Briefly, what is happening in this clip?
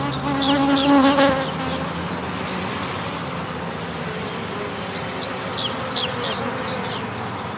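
Honeybee swarm clustered on a tree limb, humming steadily as a resting swarm.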